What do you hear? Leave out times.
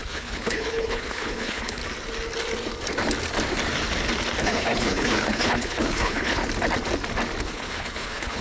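Mountain bike riding down a rocky trail: tyres crunching over gravel and rock, with the bike rattling and knocking over bumps.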